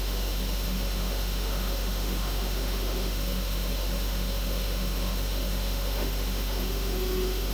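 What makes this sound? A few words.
CNC lathe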